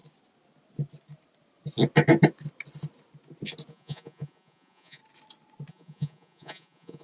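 Origami paper being folded and creased by hand: faint crinkles and light clicks of paper under the fingertips, with a short cluster of louder rustling about two seconds in.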